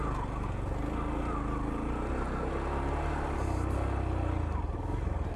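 Motorcycle engine running while the bike is ridden over a rough off-road track, its pitch rising and falling with the throttle.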